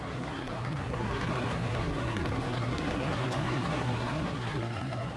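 Bus on a highway, its engine hum and road noise rising as it comes near and falling away as it passes.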